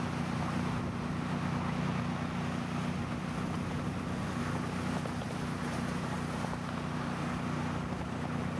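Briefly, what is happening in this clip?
Miniature railway diesel locomotive running at a steady engine note while hauling the train, heard from the carriage behind it. Wheels roll on the track under a steady rush of wind on the microphone.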